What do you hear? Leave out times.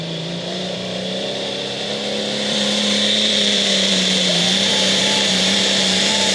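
Turbocharged diesel pulling tractor engine run up to full throttle on a pull.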